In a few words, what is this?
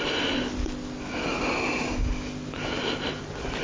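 breathing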